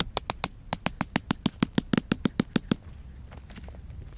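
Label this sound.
hatchet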